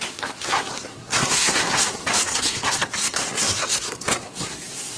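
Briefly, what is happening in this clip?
Paper rustling and shuffling close to a table microphone, with scattered clicks and small knocks.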